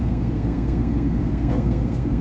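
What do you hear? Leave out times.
SEPTA Market-Frankford Line subway-elevated train pulling out of a station: a steady low rumble of its motors and wheels on the rails.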